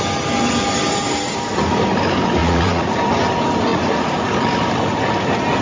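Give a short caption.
A gear hobbing machine cutting teeth into the rim of a large steel gear.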